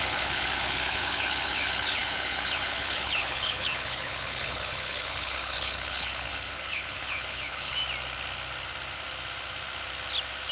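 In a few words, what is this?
tractor engine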